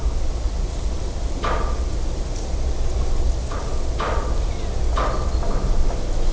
Šileikiai 28109, Lithuania, collapsed watertower
Collapsed metallic watertower still laying on the ground. The locals told me the watertower collapsed from the strong wind. Small omni mics and geophone were used in this recording.
Utenos apskritis, Lietuva, 6 November